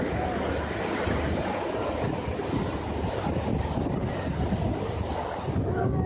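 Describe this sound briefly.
Wind buffeting the microphone on the deck of a moving boat, over a steady low rumble from the vessel and the water.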